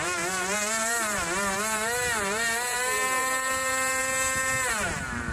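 Small engine of a radio-controlled model aircraft buzzing at high revs, its pitch rising and falling several times as the throttle moves. It then holds steady and drops away about five seconds in.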